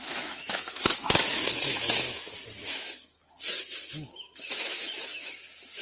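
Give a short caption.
Clear plastic bag rustling and crinkling as it is handled and opened, in stretches with short pauses.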